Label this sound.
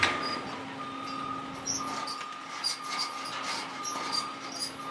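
reversing alarm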